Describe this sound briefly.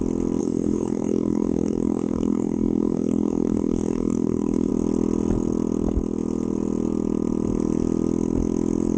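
Honda Ruckus scooter's small single-cylinder four-stroke engine running steadily under way, heard from the handlebars.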